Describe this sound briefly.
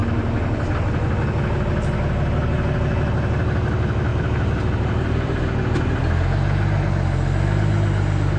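Forklift engine running from the operator's seat, its pitch climbing and falling as the throttle is worked, with a steady higher whine over it.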